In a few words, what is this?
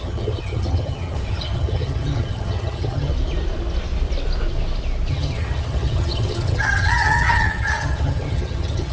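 rooster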